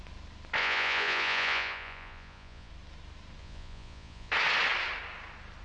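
Two gunshots about four seconds apart. Each is a sudden blast with a tail that fades; the first lasts about a second, the second is shorter.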